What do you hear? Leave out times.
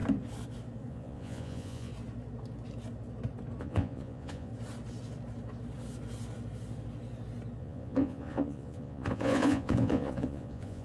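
Dishes being hand-washed in a stainless-steel sink: a sponge scrubbing plastic containers, with occasional knocks and clatters as pieces are handled and set down. A steady low hum runs underneath.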